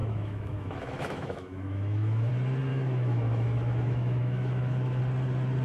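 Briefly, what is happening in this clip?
Snowmobile engine running under steady throttle.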